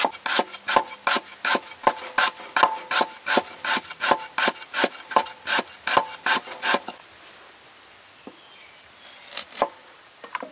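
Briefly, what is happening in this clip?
Cleaver chopping and slicing on a wooden board.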